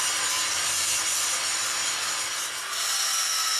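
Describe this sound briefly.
Electric angle grinder with a thin cut-off disc cutting into the steel teeth of a large ring gear.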